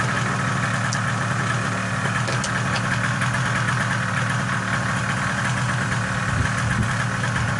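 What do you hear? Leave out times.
Small two-stroke paramotor engine idling steadily.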